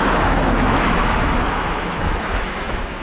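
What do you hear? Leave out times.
A vehicle passing on a wet road.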